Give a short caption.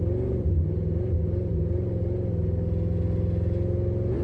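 Drag boat's engine under way.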